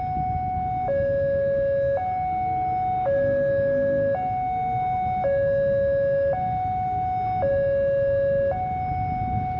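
Level-crossing warning alarm sounding a steady two-tone hi-lo signal, switching between its lower and higher tone about once a second, warning that a train is approaching. A low rumble lies beneath it.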